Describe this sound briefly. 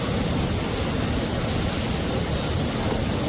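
Steady low rumble and hiss of background noise, even in level throughout, with no distinct chewing or other events standing out.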